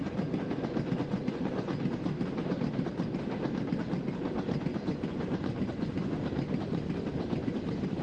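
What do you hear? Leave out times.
A long freight train of loaded open wagons rolling past behind two ST44 'Gagarin' diesel locomotives, the wheels clattering steadily over the rail joints under the continuous engine and rolling rumble.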